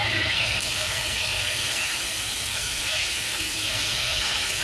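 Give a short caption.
Chopped tomato and onion sizzling steadily in hot ghee in a kadhai while being stirred with a steel spatula.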